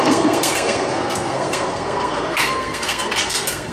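Heavy rain falling outside a window, with many sharp ticks of raindrops striking close by.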